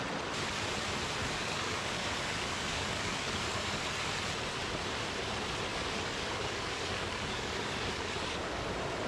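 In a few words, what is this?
stream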